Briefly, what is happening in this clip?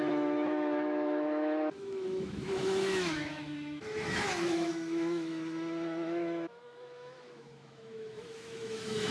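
Racing motorcycles passing flat out one after another, each high-revving engine note dropping in pitch as the bike goes by. The passes are cut together, so the sound changes abruptly several times.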